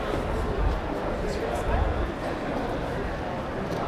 Messe Deutz, Köln, Deutschland - Eisenwarenmesse / Ironware fair
Schritte, englische und asiatische Stimmen, etwas fällt vom Tisch, die Halle rauscht vor Hintergrundlärm.
Steps, English and Asian voices, something falls off the table, the hall rushes with background noise.